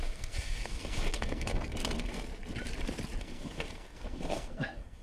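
Mountain bike riding over a rocky trail: tyres crunching on stones and the bike rattling with many quick knocks, over a constant low rumble.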